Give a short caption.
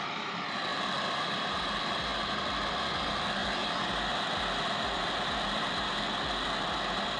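Gas brazing torch burning with a steady loud rushing flame as it heats the copper joint of a refrigerator's filter-drier for brazing, with a low pulsing flutter underneath at times.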